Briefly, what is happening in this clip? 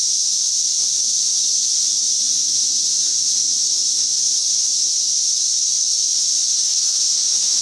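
Massed chorus of 13-year periodical cicadas, a steady high-pitched drone, really loud, with no breaks.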